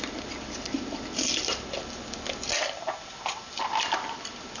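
Rustling and scraping of cardboard and masking tape as the copper top plate and cardboard displacer of a homemade Stirling engine are pulled out of its tape-sealed cardboard chamber, with one sharp click a little past halfway.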